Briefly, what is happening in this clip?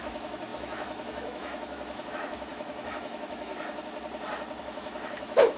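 Steady mechanical hum, like a motor or engine running.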